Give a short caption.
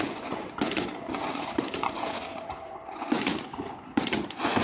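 Fireworks display: light crackling and small pops.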